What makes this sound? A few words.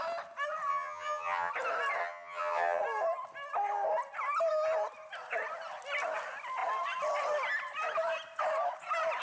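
beagle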